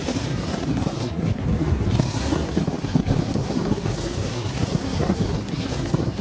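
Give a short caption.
Strong wind buffeting the microphone in a steady low rumble over the continuous wash of heavy storm surf breaking on the beach.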